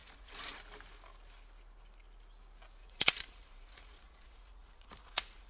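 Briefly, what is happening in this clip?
Dry twigs snapped by hand one at a time.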